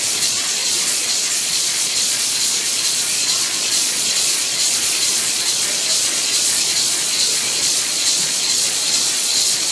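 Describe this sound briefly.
Hair clipper blade being rubbed back and forth flat on a sharpening stone: a steady, even scraping of metal on stone that starts abruptly.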